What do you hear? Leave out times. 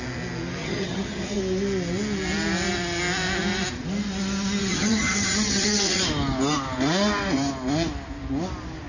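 65cc two-stroke youth motocross bikes revving up and down as they ride a dirt track.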